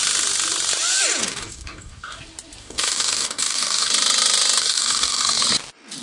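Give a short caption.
Cordless power driver with a socket extension running in several bursts to undo engine bolts.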